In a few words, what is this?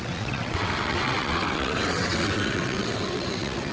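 traffic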